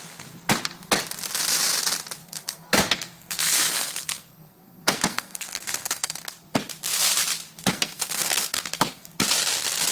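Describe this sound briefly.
Fireworks going off.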